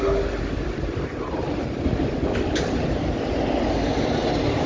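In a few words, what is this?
bus engine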